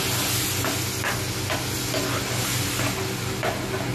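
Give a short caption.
Onion-tomato masala sizzling in a frying pan after a splash of water was added.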